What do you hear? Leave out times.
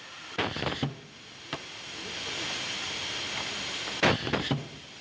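Pneumatic cable insulation cutting machine cycling.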